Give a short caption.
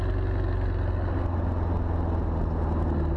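Exhaust of a Jaguar F-Type V8S's supercharged 5.0-litre V8 with its active exhaust baffles open, heard at the tailpipes while driving. Early on it revs up and down with a run of sharp cracks typical of pops on the overrun.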